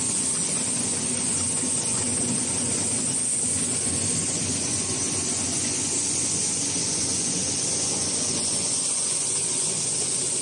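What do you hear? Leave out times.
Tomato processing line machinery running.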